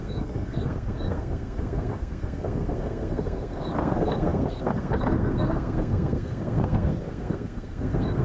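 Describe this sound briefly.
Gusty wind buffeting the camera microphone, loud and uneven.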